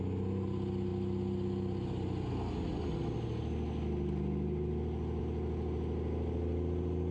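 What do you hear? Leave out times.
Mack semi truck's diesel engine running under load on the road.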